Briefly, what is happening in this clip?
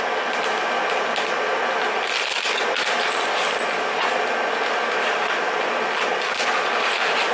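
Plastic packaging crinkling and a fabric organizer bag rustling as they are handled, in irregular short bursts.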